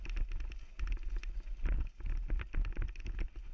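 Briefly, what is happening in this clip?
Mountain bike being ridden along a dirt singletrack, heard from a camera on the bike or rider: a constant low wind rumble on the microphone with frequent knocks and rattles as the bike bounces over the trail.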